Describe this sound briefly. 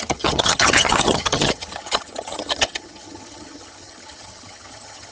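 Handling noises.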